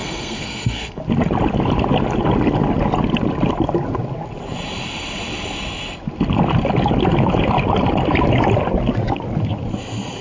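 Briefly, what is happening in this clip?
Scuba diver breathing through a regulator underwater.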